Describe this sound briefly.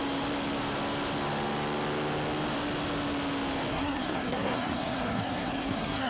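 Sport motorcycle engine accelerating hard through the gears from a standing pull-away. The pitch climbs.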